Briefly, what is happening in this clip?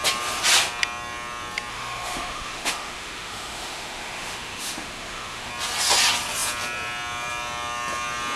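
A steady electrical buzz with several high overtones, broken by scattered knocks.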